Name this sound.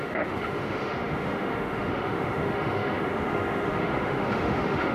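bird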